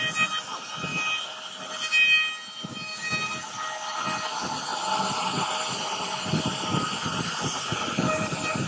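CNC router spindle carving a relief pattern into a wooden panel: a steady high whine mixed with the hiss of the bit cutting through the wood.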